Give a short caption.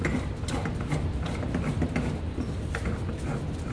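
Steel press-tool sleeve being twisted and worked off a gear shaft by hand.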